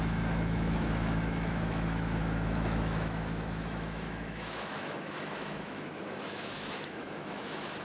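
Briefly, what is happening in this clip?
A motorboat engine running steadily with a low drone whose note shifts a few times, under wind buffeting the microphone and the wash of waves.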